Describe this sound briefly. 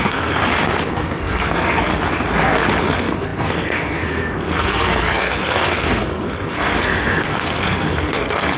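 Bubble-wrap packing being pulled open and handled, giving an irregular crinkling and crackling rustle of plastic sheeting.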